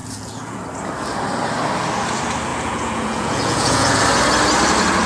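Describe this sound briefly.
A motor vehicle passing by.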